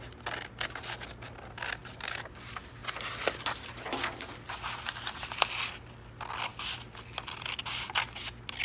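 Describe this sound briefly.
Scissors cutting through a sheet of paper in a run of short snips at irregular spacing, with the paper rustling as it is turned between cuts.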